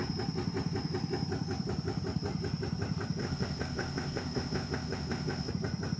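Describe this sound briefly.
Tractor engine running steadily under load as it pulls a trailer stacked with timber, its firing pulses even and unchanging.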